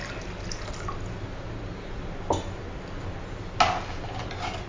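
Water poured from a steel pot into a kadhai of simmering gravy, then a steel ladle stirring it and knocking against the pan: two sharp clicks, about two and a half and nearly four seconds in, with a few lighter taps after the second.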